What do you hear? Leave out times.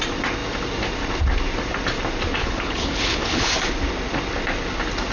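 Kitchen knife slicing a small apple watermelon on a plastic cutting board.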